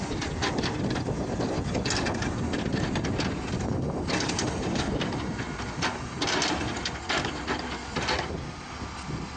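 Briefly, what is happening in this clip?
Kobelco K909 hydraulic excavator's diesel engine running steadily under digging load, with several short scrapes and knocks of the bucket working through rocky soil.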